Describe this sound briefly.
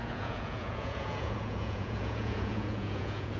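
Airbus A380 taking off at full thrust, its four Rolls-Royce Trent 900 turbofans loud, with a whine that falls in pitch as it passes.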